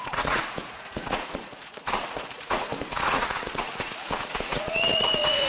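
Fireworks display going off: a dense, irregular run of bangs and crackles. About four and a half seconds in, two shrill whistles start up together, one high and one lower and slowly falling.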